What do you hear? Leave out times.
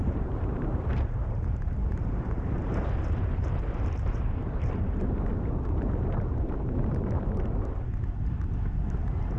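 Heavy wind noise buffeting the microphone of a camera riding on a road bike at race speed.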